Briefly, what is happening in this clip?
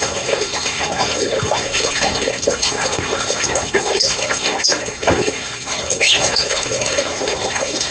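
Caged lovebird: scattered short, sharp high calls and clicks over a soft rustling background.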